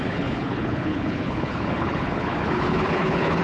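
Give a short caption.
Busy street traffic, with buses passing close by and vehicle horns sounding.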